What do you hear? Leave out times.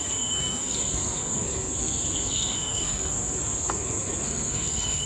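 Chorus of forest insects.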